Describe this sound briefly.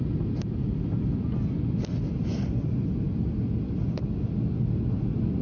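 Steady low rumble inside a jet airliner's cabin on descent toward landing: engine and airflow noise through the fuselage.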